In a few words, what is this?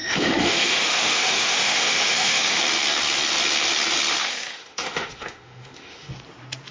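power tool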